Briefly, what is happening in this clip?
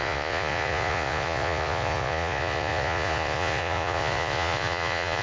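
Boeing 747 jet engines running steadily at low thrust as the jumbo jet taxis, a continuous rush with a thin steady whine and a low rumble underneath.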